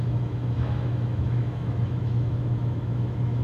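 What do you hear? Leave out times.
Steady low hum of background room noise, unchanging throughout, with a few faint knocks.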